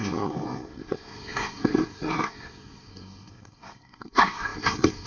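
French bulldog growling and grunting as it noses and shoves a food bowl around on grass, with repeated light knocks and scrapes of the bowl. There is a brief lull about three and a half seconds in.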